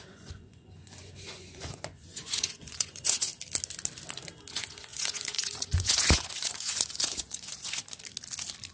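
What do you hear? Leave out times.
Printed plastic wrapper crinkling and tearing as it is worked and peeled off a wound sediment filter cartridge.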